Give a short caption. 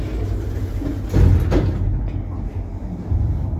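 Passenger lift built in 2011 starting a run.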